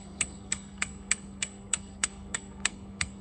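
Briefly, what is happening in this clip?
Hammer driving a tent peg into the ground.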